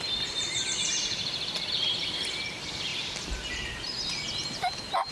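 Songbirds singing and trilling in spring woods, with a chorus of high chirps and warbles. Three short, sharp calls stand out near the end.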